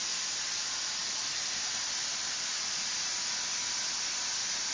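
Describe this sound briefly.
Leather splitting (skiving) machine running steadily as belt-length water buffalo leather is fed through to be thinned: a loud, even hiss with a faint steady hum.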